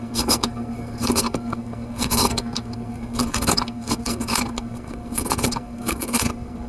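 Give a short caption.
Kitchen knife chopping peeled carrots into rounds on a wooden cutting board.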